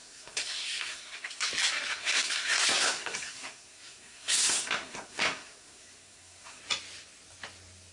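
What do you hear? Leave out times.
Paper envelope being opened by hand and a greeting card slid out and unfolded.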